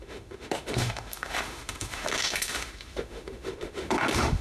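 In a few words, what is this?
slime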